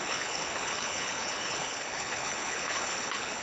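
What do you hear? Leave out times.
A steady, high-pitched chorus of night insects such as crickets, with scattered sharp ticks throughout.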